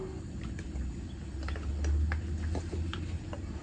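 Grapeseed oil poured onto a preheated steel flat-top griddle, with faint scattered ticks and pops from the oil landing on the hot surface, over a low rumble.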